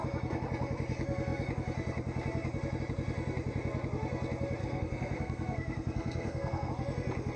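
An ATV engine idling close by, steady with a rapid, even pulse.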